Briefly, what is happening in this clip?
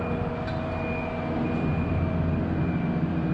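Engine of a large mobile boat travel lift running steadily as it lowers a yacht in slings into the water.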